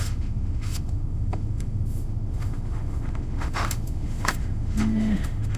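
A few scattered clicks and taps as chunky beads and a white plastic ring are handled and set down on a craft mat, over a steady low hum.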